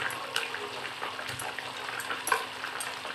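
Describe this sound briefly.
Thick curry gravy simmering in a kadhai, with small scattered pops and soft plops as fried koftas are set into it by hand.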